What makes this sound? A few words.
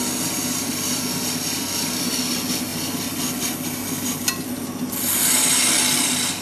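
wood lathe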